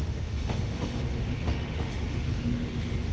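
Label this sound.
train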